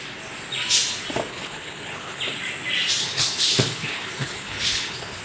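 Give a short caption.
Wooden rolling pin rolling wheat dough flat on a round wooden board (chakla): repeated rubbing, swishing strokes, with a couple of sharp knocks.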